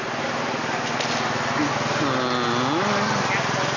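A person's wordless voice, a drawn-out sound that dips and then rises in pitch for about a second, just past the middle, over a steady low hum, with a single sharp click about a second in.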